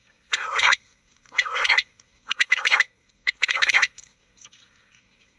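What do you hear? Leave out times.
Common quail calling.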